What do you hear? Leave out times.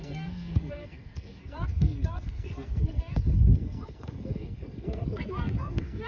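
Outdoor youth football sounds: children and touchline spectators calling out.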